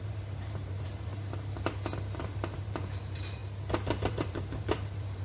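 Wire whisk stirring flour and water in a glass mixing bowl, its wires clicking against the bowl in two bunches of quick taps, over a steady low hum.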